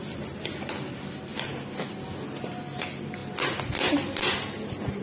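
Light clicks and knocks of a plastic tub of Midalac goat's milk powder being handled over a plastic bowl on a table: a few scattered light clicks, then a quick run of louder clicks about three and a half seconds in.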